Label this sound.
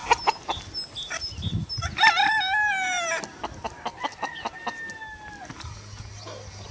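rooster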